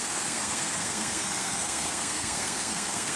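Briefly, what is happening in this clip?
Small waterfalls cascading over granite ledges into rock pools: a steady rush of falling and flowing water.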